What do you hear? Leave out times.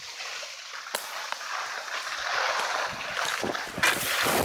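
Skis scraping and hissing over packed snow on a downhill run, swelling and fading in surges with each turn.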